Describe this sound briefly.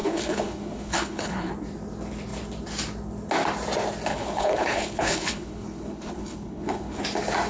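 A cardboard kit box being handled and searched: rustling and scraping with a few sharp knocks and taps.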